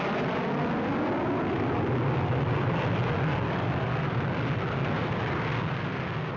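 Jet noise from the Avro 698 delta bomber's four Rolls-Royce Avon engines as it flies past low and climbs away. The sound is loud and steady, with a deep rumble, and eases off slowly near the end.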